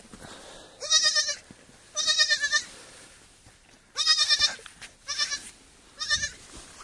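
A newborn lamb bleating five times, short high-pitched wavering bleats about a second apart.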